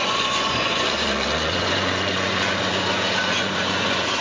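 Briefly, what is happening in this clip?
Truck-mounted borewell drilling rig running under load, its engine and compressed air giving a loud steady drone with a hiss of air as cuttings are blown out of the borehole.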